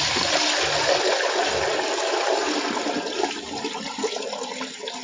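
Water poured from a bucket into a large steel cooking pot, a steady splashing pour that slowly eases off toward the end.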